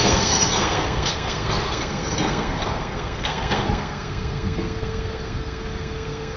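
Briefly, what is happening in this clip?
Demolition excavator at work on a concrete building: steady machine noise with crunching, scraping and clattering debris, and high metallic squeals scattered through.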